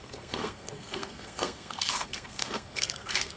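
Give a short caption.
A mouthful of crunchy chocolate cereal balls in milk being chewed.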